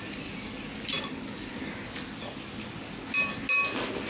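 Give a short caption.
People eating rice and curry by hand from china plates: soft, wet sounds of fingers working the rice, broken by several sharp clinks against the plates.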